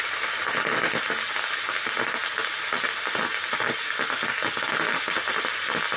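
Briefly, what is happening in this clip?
Hot charcoal burning fiercely in molten potassium nitrate inside a glass test tube: a steady hissing sizzle, thick with fine crackles. This is the nitrate rapidly oxidising the carbon in a strongly exothermic reaction.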